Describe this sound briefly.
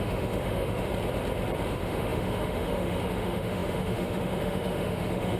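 Guimbal Cabri G2 helicopter in cruise flight, heard from inside the cabin: the steady drone of its four-cylinder Lycoming piston engine and rotors, holding an even pitch and level throughout.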